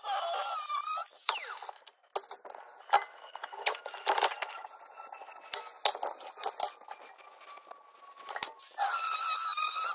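Sped-up workshop sounds: a handheld power tool's motor whines up to speed, runs briefly and winds down, twice. Between the two runs come quick metal taps and clanks.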